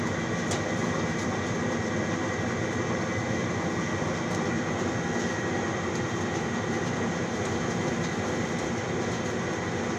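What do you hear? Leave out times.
A steady mechanical drone with a thin, high steady whine running through it, unchanging throughout.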